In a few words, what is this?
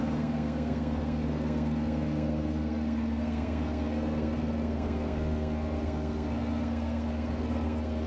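aircraft engine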